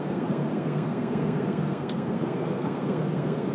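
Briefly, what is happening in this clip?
Steady jet airliner cabin noise in flight: engines and air rushing past the fuselage, heard from a window seat.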